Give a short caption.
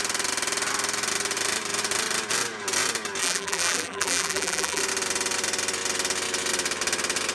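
Brand-new two-stroke gas engine of a 1/5-scale RC car catching and running on its first start after priming, its speed wavering a few times as the carburetor is fed a little throttle by hand. It runs steadily and sounds nice.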